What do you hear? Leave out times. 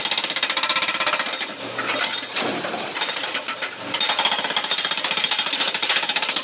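Hydraulic rock breaker on a SANY excavator hammering at rapid, continuous blows into quarry rock, with a few brief pauses as the chisel is reset.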